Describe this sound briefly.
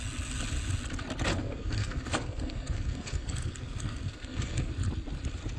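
A cyclocross bike being ridden over dry, rough ground, its frame and drivetrain rattling and clicking, under a steady low rumble of wind on the microphone.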